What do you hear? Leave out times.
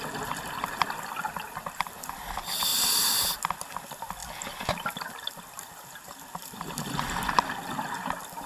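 Scuba regulator breathing, heard through a GoPro's underwater housing.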